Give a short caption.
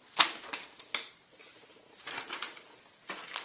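Handling noise from a paper instruction manual being folded and moved about: scattered rustles and sharp clicks.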